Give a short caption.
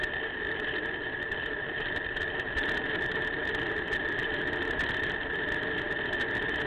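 A loud, steady high-pitched whine that holds one pitch throughout, with a lower steady hum beneath it and a hiss of noise.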